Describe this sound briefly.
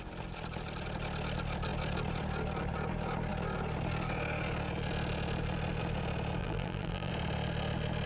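Paramotor engine dropping from high revs to idle, idling steadily.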